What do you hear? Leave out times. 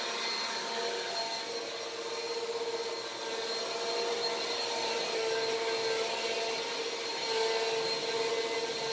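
Bissell PowerForce Compact (model 1520) bagless upright vacuum running steadily while being pushed back and forth across a hard floor. Its motor gives a constant whine over a rushing airflow.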